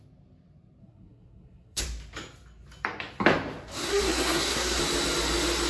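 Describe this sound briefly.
Cordless drill driving a tube-cutting jig through a bamboo tube, running with a steady whine in bursts.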